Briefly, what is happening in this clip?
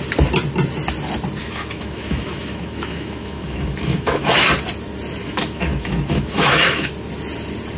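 Kitchen knife slicing chicken on a plastic cutting board.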